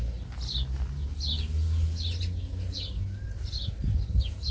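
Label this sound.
bird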